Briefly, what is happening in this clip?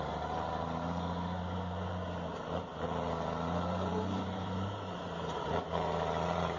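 Scania 420 truck's straight-six diesel engine running with a deep rumble.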